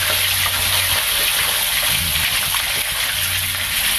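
Vinegar poured from a plastic bottle into a metal pot of sliced peppers, onions and carrots, a steady gushing pour.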